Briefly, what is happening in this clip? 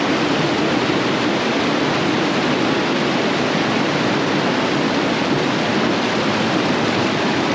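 Steady rush of flowing water from a rocky stream, even and unbroken throughout.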